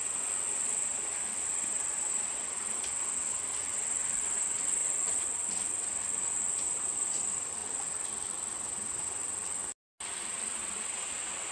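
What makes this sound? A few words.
insects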